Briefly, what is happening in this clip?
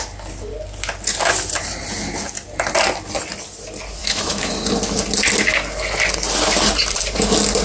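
Pet rats gnawing and crunching on dry, crunchy treats such as toasted bread, a run of irregular small crunches and nibbles, with rustling of the wood-shaving bedding.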